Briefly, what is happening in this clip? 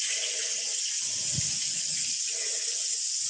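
Kitchen sink faucet running steadily while a cleaned-out green pepper is rinsed under the stream.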